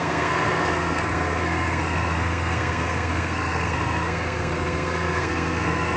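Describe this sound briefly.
Tractor engine running at a steady speed, heard from inside the cab: an unbroken low drone.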